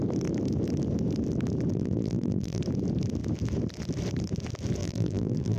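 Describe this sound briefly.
Storm wind buffeting the microphone on a moving vehicle, a loud, dense, steady rumble with road and tyre noise beneath it on a rain-soaked road.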